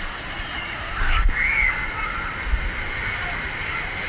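Wave pool water sloshing around a camera held at the surface, with faint distant shouts of swimmers; a couple of low thumps, the loudest about one and a half seconds in.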